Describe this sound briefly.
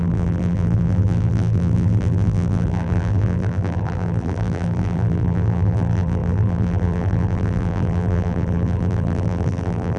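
Inside a 1985 KTM-5M3 (71-605) tram in motion: steady rolling noise of steel wheels on the rails with a continuous low hum from the running gear, heard from within the passenger cabin.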